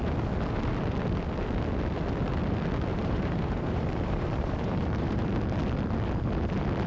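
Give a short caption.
Camera drone's rotors running steadily, heard from a camera mounted on it, with wind rushing over the microphone.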